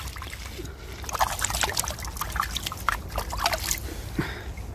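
A shard of old pottery being swished and rinsed by hand in shallow river water: irregular splashing and trickling, with one sharper splash near the end.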